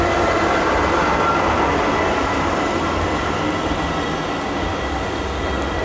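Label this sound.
mechanical rumble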